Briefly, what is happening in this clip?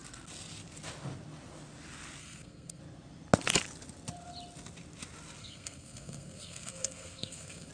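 Hands crumbling balls of compressed charcoal dust and letting the powder trickle through the fingers: a steady dry rustling, broken by a few sharp cracks as lumps snap apart.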